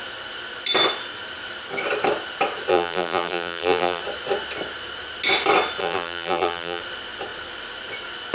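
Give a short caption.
Steel roller chain and clutch plates clinking and clicking against an aluminium scooter engine case as the primary chain and clutch are fitted by hand: a string of irregular light clicks with a few sharper knocks.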